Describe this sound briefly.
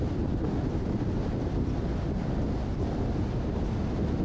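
Steady rush of wind buffeting the microphone on a moving car, mixed with low road rumble at driving speed.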